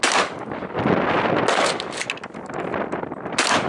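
Three pistol shots, about a second and a half to two seconds apart, each followed by a brief echo, with a fainter crack just after the second.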